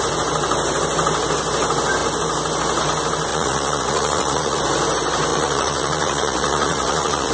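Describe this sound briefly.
Tracked hydraulic anchor-drilling rig running steadily while drilling casing and rod into the ground: its engine and hydraulics make one continuous machine noise.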